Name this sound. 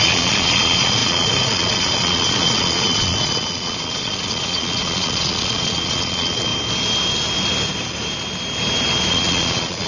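power drill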